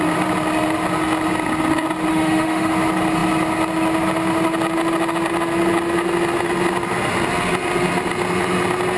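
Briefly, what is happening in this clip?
Kawasaki ZX-10R's inline-four engine pulling hard in sixth gear at very high speed, its note rising slowly and steadily as the bike accelerates, over heavy wind rush.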